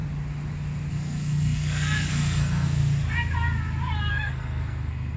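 Low engine drone of a passing road vehicle, its pitch dropping about halfway through. Distant shouted calls come over it twice, briefly near the middle and again a little later.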